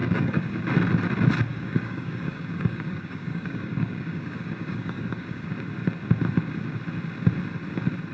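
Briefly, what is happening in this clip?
Amplified drone from experimental handmade magnetic guitars played through amplifiers: a dense rumbling, hissing noise.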